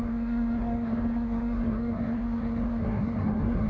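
Cabin noise inside a moving electric airport train: a steady running rumble with a constant low hum.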